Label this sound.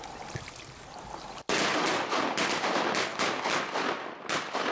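shotgun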